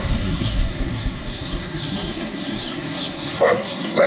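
A dog barking: two short barks in quick succession near the end.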